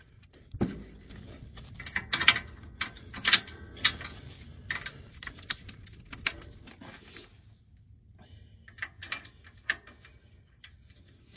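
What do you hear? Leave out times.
Ratchet socket wrench clicking in quick runs, with clinks and louder clanks of steel nuts, U-bolts and the mounting plate, as U-bolts are fastened to a UTV plow mount.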